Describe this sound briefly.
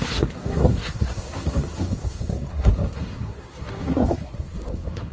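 Wind gusting over the microphone aboard a small boat at sea, with water moving against the hull.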